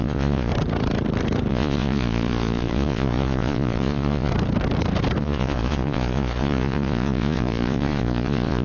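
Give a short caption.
Yamaha XT660X's single-cylinder four-stroke engine running through its exhaust as the motorcycle rides, with wind noise on the microphone. The engine speed shifts slightly up and down.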